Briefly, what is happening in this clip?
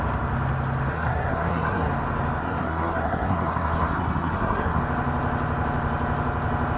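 Semi truck's diesel engine running steadily, heard from inside the cab as a loud, even low hum.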